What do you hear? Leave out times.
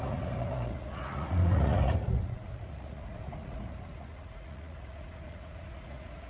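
An engine running steadily at idle.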